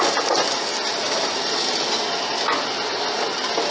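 Racks of pork ribs set down and arranged on a gas grill's grates: a few light knocks and clicks, two in the first second and one near three seconds in, over a steady faint hiss.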